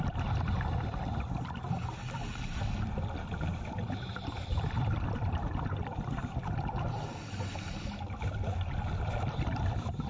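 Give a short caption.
Underwater sound around scuba divers.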